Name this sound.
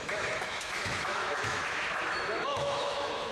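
referee whistle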